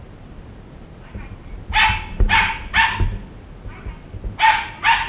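Small dog barking: six sharp, high barks in two quick runs of three, starting about one and a half seconds in.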